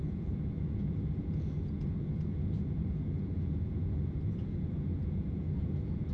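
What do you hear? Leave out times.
Steady airliner cabin noise heard from inside the cabin while on the ground: a low rumble with faint, steady high whining tones.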